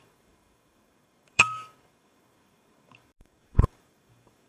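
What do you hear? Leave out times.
Shots from a .22 FX Impact M3 PCP air rifle.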